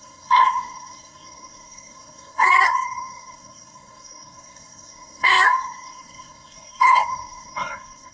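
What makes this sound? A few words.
deer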